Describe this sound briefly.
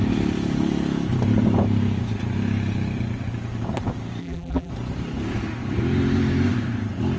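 Polaris Outlaw ATV's KTM 525 single-cylinder four-stroke engine under hard throttle, its pitch climbing and dropping again and again as it accelerates, shifts and backs off.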